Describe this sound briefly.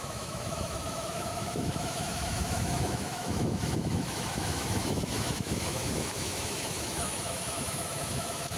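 Street traffic driving through floodwater: scooter, motorcycle and car engines running, with a steady hiss of tyres and water.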